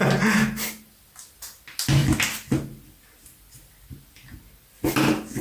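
Three short bursts of a man's voice, wordless mouth sounds or muttering, the second starting with a sharp click.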